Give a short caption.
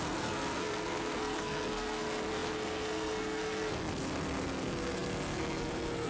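Stock car's V8 engine at full throttle, heard from inside the cockpit at about 150 mph.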